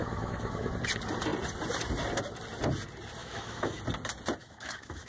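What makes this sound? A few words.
boat deck knocks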